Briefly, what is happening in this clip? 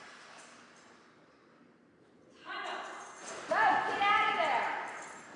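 Mostly voices: people talking in a large echoing hall, the words too unclear to make out, with a few noisier, rougher stretches between them.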